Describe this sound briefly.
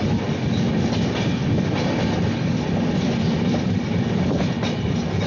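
Passenger train running at speed, heard from aboard: a loud, steady rumble and rattle of wheels on rails while crossing a steel truss bridge.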